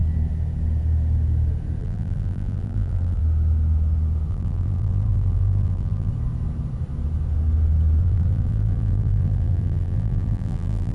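Steady low rumble that swells and eases every few seconds.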